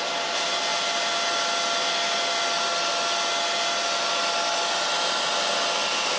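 Handheld hair dryer running steadily: an even rush of air with a faint steady whine from the motor, drying wet watercolor paint.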